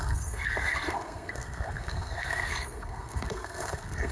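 Water lapping and sloshing at the river's edge, with wind rumbling on the microphone and one sharp click about three and a half seconds in.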